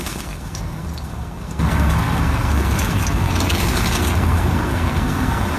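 Pigeons splashing and flicking water as they bathe in a shallow tub, with light drips and trickles. A low rumble comes in about one and a half seconds in.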